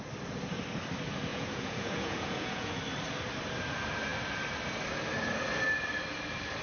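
Hamburg U-Bahn train passing close by on a curve: a steady rumble of wheels on rail that swells in quickly and fades near the end. From about halfway a high squeal of the wheels on the curved track rides over it.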